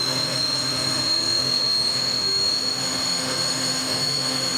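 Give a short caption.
Homemade gas-turbine jet engine built from a turbocharger, running loud and steady: a rushing roar with a high turbine whine.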